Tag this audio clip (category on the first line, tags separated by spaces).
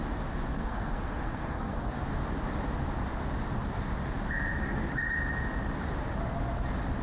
Soundscapes > Nature
alice-holt-forest weather-data soundscape data-to-sound natural-soundscape artistic-intervention Dendrophone sound-installation phenological-recording field-recording modified-soundscape